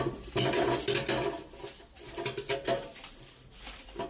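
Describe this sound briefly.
Open-end steel wrench clinking and scraping against the nut on a honey extractor's belt pulley as the nut is tightened down, in irregular bursts of sharp metallic clicks with short pauses between.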